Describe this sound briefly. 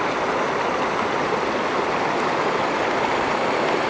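Steady rush of river water pouring over a low rocky waterfall.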